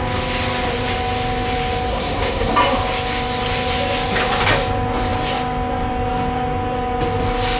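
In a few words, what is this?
workshop hum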